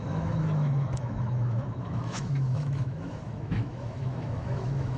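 Lightning Rod roller coaster train rolling along its track, its wheels giving a steady low rumble, with a few sharp clacks from the track and train.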